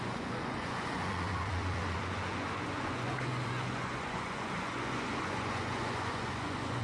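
Steady rush of surf and wind at the water's edge, with a low droning hum underneath that shifts in pitch every second or two.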